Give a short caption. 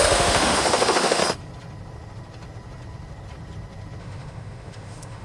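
Helicopter rotor blades chopping loudly as it flies past.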